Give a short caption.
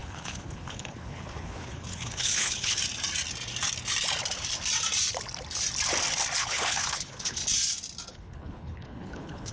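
Water sloshing and splashing as a long-handled Stavrscoop sand scoop is worked into the sandy bottom to dig out a metal detector target.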